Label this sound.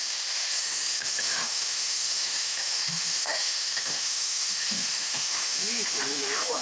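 frying food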